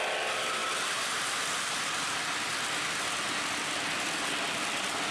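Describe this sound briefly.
O-gauge model freight train, pulled by a Weaver GE U25B locomotive, running on three-rail track: a steady rolling noise of metal wheels on rail and the locomotive's motor.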